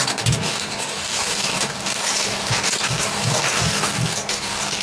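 Quarters clinking and clattering in a coin pusher arcade machine: a dense run of small metallic clicks, with soft low knocks repeating irregularly underneath.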